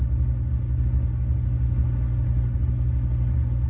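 Steady low electrical hum with a buzzy row of evenly spaced overtones, the background hum of an old film soundtrack.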